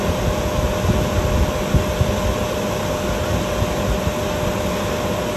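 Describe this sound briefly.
Red Rattler vintage electric train car humming steadily, with a thin, steady high whine over the hum.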